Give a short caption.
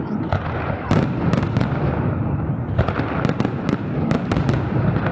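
Festive fireworks salute: a dense, nearly unbroken barrage of bangs and sharp crackling cracks over a continuous low rumble.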